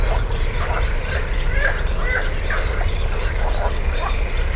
Moorlinse, Kleine Wiltbergstraße, Berlin Buch - birds, frogs, train
place revisited on warm evening in late spring
(Sony PCM D50, DPA 4060)
Berlin, Germany, 16 June, 22:30